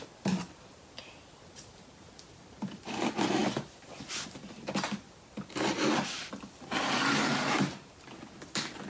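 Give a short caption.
Cardboard shipping box being handled and opened: irregular scraping, rustling and tearing sounds, with a couple of sharp knocks.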